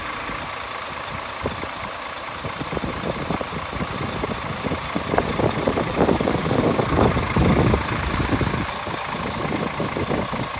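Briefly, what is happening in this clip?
A heavy truck's diesel engine idling steadily.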